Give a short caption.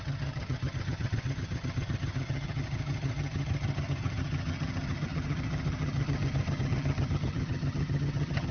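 A Vyrus motorcycle's Ducati L-twin engine idling with a steady, pulsing beat.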